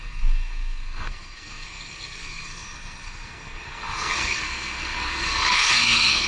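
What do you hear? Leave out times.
Road traffic on a busy highway.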